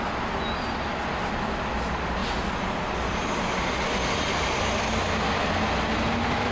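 City street traffic: a steady rumble of vehicles that swells as one draws closer in the second half, with a low engine hum and a faint high whine.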